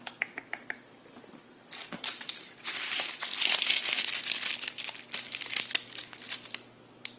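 Silver foil tinsel crinkle-ball cat toy being crinkled as the cat plays with it: a few scattered crackles, then a dense crinkling rustle for about four seconds, then a few last crackles near the end.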